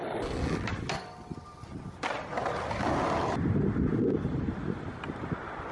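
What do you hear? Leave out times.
Skateboard on concrete at a skatepark: wheels rolling, with many sharp pops, clacks and landings as tricks are tried on a flat bar.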